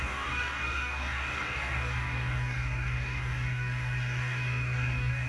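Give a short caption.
Paramotor engine and propeller running steadily at a constant throttle in flight.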